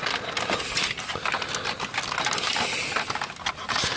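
Hard plastic parts of a DX Great Sungard transforming, combining robot toy clicking and rattling as they are handled and pushed together. The clicks are faint and come in a quick, irregular run.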